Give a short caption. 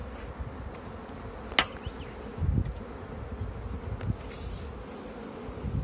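A swarm of honeybees buzzing steadily.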